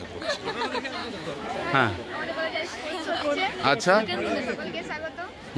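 Several voices chattering and talking over one another, as a group of young women gathers close by.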